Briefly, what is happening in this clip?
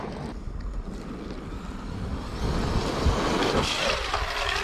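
Traxxas E-Revo 2.0 electric RC monster truck driving in bursts over loose sand and gravel: motor whine and tyres churning gravel, rising and falling as it accelerates and slows.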